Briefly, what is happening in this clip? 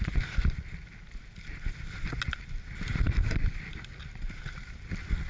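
Skis running and turning through deep powder snow, a continuous rushing hiss with irregular low thumps and a few sharp knocks as the skier rides over bumps.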